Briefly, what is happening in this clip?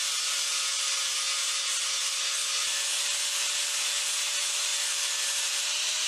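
Electric angle grinder with a sanding disc grinding the steel head of a ball peen hammer: a steady motor whine under a dense, hissing rasp of abrasive on metal. The whine wavers slightly in pitch as the disc bears on the metal.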